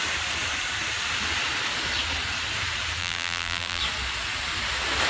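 Garden pressure sprayer misting rose bushes with a steady hiss.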